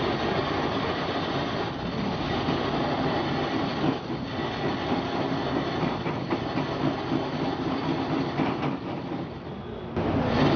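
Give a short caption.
Electric block-ice shaving machine running, its blade shaving a block of ice into fine snow-like shavings with a steady grinding noise.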